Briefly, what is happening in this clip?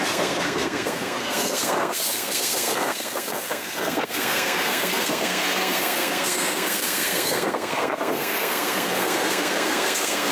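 Double-stack container freight cars rolling past at close range.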